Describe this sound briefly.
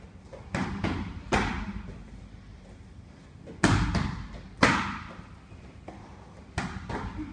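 Blows landing during technique sparring.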